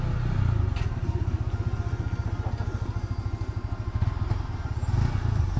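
A motorcycle engine running close by, a steady low rumble that swells and dips.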